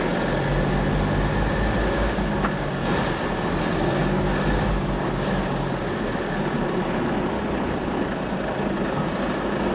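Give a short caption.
Heavy truck tractor's diesel engine running, heard close from behind the cab over the fifth wheel.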